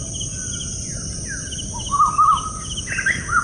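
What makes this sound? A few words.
bird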